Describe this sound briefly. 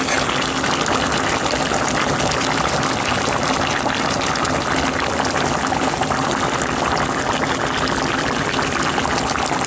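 Pot of green beans, potatoes and ham hock boiling in its broth: steady bubbling with many small pops.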